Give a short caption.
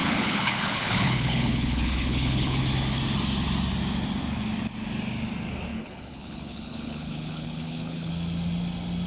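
Heavy diesel tractor-trailers hauling snow-loaded dump trailers drive past.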